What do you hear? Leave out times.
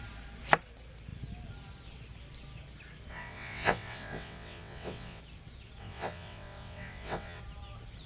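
Kitchen knife cutting fresh pineapple on a wooden chopping board: about ten sharp knocks at uneven intervals as the blade goes through the fruit into the wood.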